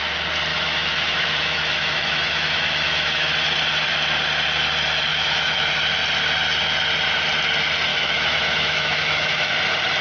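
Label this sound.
locomotive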